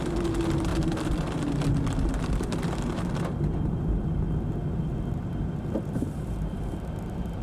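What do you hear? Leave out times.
Car driving on wet roads in the rain, heard from inside the cabin: a steady hiss of tyres and rain over a low road rumble.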